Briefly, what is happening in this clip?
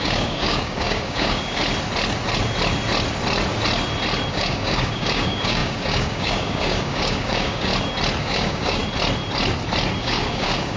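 A big-rig truck's diesel engine idling.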